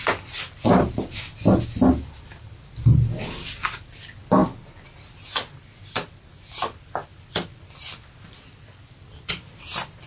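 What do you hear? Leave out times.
Tarot cards being handled: a brief sliding hiss as the fanned deck is gathered.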